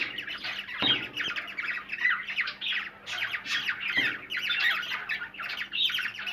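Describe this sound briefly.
Cockatiels chattering and squawking without pause, many short calls overlapping.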